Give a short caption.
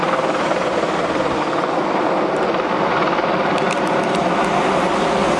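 Team cars of a cycle-race convoy passing one after another, their engines and tyres making a steady traffic noise.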